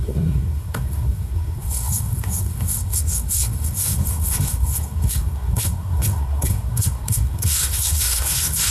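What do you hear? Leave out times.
Scrubbing strokes on a yurt's window panel by hand.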